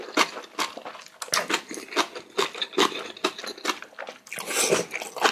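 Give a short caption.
Close-up eating sounds of spicy ramen.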